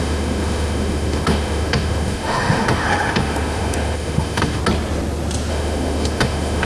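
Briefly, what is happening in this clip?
Scattered sharp clicks at irregular intervals, about fifteen in all, over a steady low hum.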